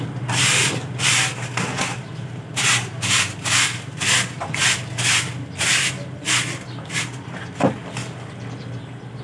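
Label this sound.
broom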